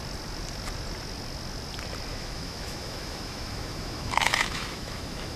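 A short crunch about four and a half seconds in, a bite into a toasted bread roll, over a steady high trill of insects.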